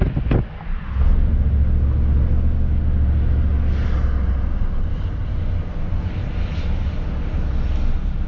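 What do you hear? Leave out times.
Road and engine noise of a moving vehicle heard from inside its cabin: a steady low rumble.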